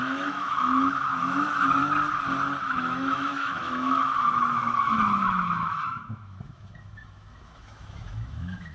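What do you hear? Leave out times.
BMW 325 spinning donuts.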